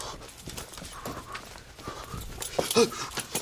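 Office background ambience: steady room tone with faint voices, scattered clicks and knocks, and a short rising-and-falling squeak about two and a half seconds in.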